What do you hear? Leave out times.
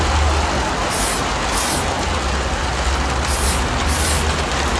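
Short spurts of spray paint hissing from an MTN 94 aerosol can, about twenty of them, over steady rain.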